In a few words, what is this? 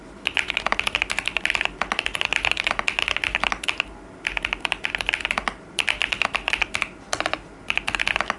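mechanical keyboard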